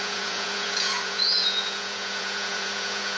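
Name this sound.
treepie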